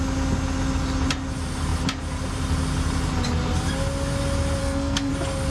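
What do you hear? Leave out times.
Tow truck engine running steadily while its winch pulls an overturned pickup back onto its wheels.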